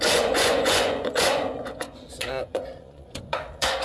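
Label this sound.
impact driver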